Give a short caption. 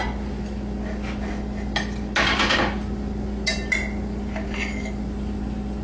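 A metal spoon clinking and scraping against a jar while scooping out almond butter.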